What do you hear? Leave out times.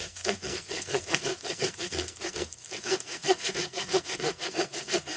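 Fiskars folding locking saw cutting through a thick old pine root in quick, steady back-and-forth strokes.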